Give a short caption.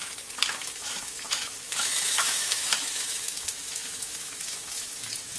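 Slices of blood sausage, liver sausages and a fried egg sizzling in a frying pan, a steady hiss with frequent crackling pops of fat.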